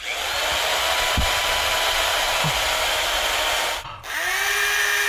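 A power tool's motor running, cutting out about three and a half seconds in, then spinning up again with a rising pitch that settles into a steady whine. A dull thump comes about a second in.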